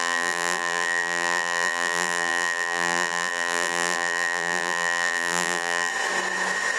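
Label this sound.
metal shaper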